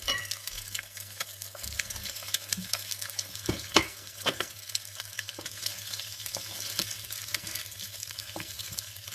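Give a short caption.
An egg frying in hot oil.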